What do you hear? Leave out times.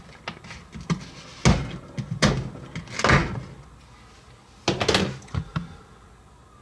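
Small kitchen knife chopping a hard chocolate-covered toffee bar on a plastic cutting board.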